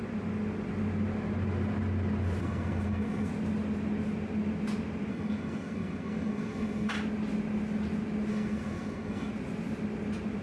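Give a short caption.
Steady hum of a Class 345 electric train's air-conditioning and on-board equipment, heard inside the carriage while it stands at a platform.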